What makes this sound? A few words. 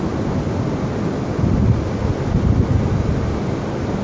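wind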